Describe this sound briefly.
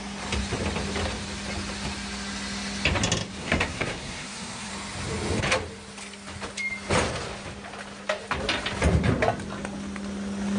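Rear-loading electric garbage truck's compactor cycling.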